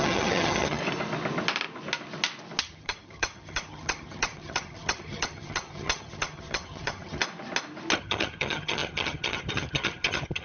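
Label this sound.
forging hammer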